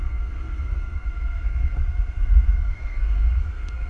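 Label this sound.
electric motor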